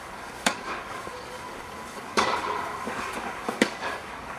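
Tennis rally: a tennis ball struck by rackets and bouncing, giving sharp pocks a little under a second in, about two and a half seconds in, and a quick pair near the end. Each pock rings on briefly in the echo of the air dome.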